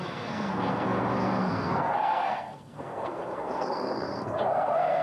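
A car driving, then tires squealing in a skid, with a brief drop in sound about two and a half seconds in.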